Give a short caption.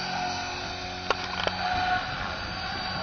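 Align T-Rex 500 flybarless electric RC helicopter in flight: the rotor blades and electric motor whine, the pitch wavering as it manoeuvres.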